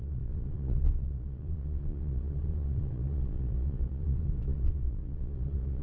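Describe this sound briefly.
Car interior driving noise: a steady low rumble of tyres and engine heard from inside the cabin while cruising on a paved road, with a few faint ticks.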